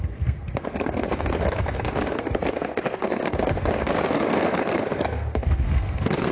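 Fireworks display: dense, rapid crackling of many small bursts from glittering crackle stars. The crackling sets in about half a second in and keeps going, growing hissier near the end.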